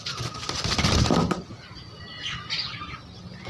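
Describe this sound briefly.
Chickens pecking scattered feed grains off a concrete floor: quick runs of beak taps, with soft chirps and clucks between them.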